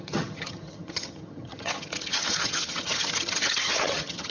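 Thin clear plastic bag crinkling as trading cards are handled, starting about two seconds in and loudest near the end, with a couple of light clicks before it.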